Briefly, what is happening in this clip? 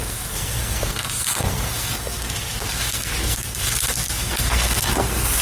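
Paper receipts rustling and crinkling as they are handed over and unfolded, in scattered short crackles.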